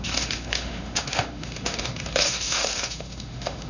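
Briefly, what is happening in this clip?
Plastic wrapper of a trading card booster pack crinkling in several irregular bursts as it is torn open and the cards are pulled out.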